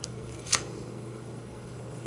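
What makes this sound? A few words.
palette knife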